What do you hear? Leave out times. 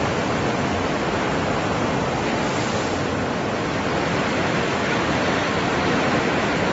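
Ocean surf: large waves breaking and washing in a steady, unbroken roar of noise.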